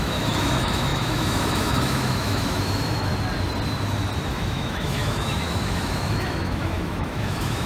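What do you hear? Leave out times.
Busy city street ambience: a steady rumble of road traffic with passers-by talking.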